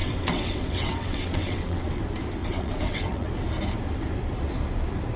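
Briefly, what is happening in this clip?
Gas burner of an Ooni Koda 16 pizza oven burning steadily with a low rush.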